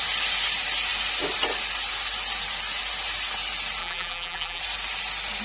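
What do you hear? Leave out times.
Onion, capsicum and tomato frying in a metal kadai with a steady sizzle. A few faint knocks of a spoon on the pan come through it.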